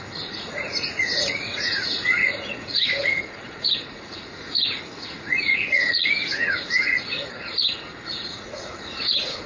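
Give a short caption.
Small songbirds calling: a steady stream of short, sharp chirps.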